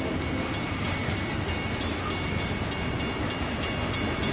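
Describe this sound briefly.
Freight train's covered hoppers and tank cars rolling past, a steady rumble and clatter of wheels on rail.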